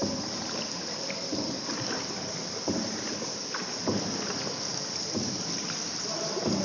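Paddles dipping and pulling through the water of an underground river, about one stroke every second and a quarter, each splash trailing off in the cave's echo, over a steady high-pitched hiss.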